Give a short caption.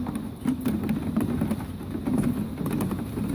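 Steady rain falling, with many separate drops ticking on a hard surface.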